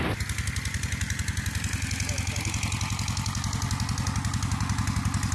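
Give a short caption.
An engine idling steadily with a fast, even beat.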